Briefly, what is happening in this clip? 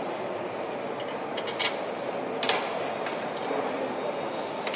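Factory assembly-line ambience: a steady mechanical din with scattered sharp metallic clicks and clinks of parts and tools.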